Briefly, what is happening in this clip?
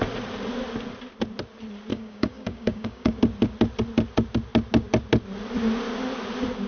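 Honeybee swarm buzzing.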